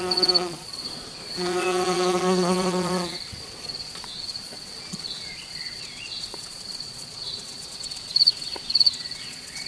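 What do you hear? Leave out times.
A flying insect buzzing close by, a steady low buzz that comes and goes as it passes.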